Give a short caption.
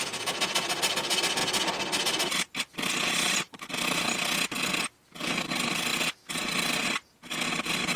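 A hand file filing across the steel teeth of an old Japanese ooga rip saw, sharpening the teeth. One long stroke, a quieter stretch with a few light clicks.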